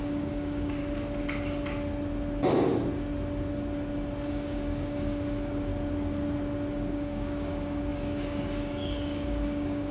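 Steady low electrical hum from the powered-on UV printer, with one sharp click about two and a half seconds in.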